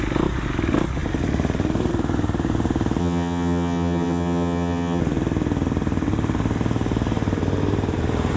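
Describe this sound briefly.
Dirt bike engine running while being ridden, the revs rising and falling with the throttle.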